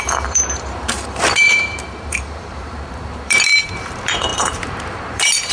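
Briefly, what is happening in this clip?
A steady rumble of traffic noise.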